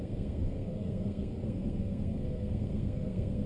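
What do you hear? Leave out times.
Steady low rumble of air rushing past an ASK-21 glider's canopy in flight, with no engine.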